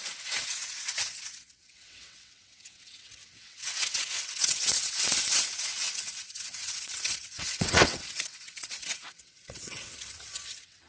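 Tomato plants' leaves and stems rustling and crackling as tomatoes are picked by hand, in irregular bursts, with a louder knock about seven and a half seconds in.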